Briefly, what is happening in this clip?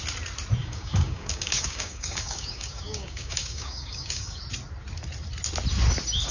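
Outdoor campsite ambience: scattered light clicks and taps over a steady low rumble.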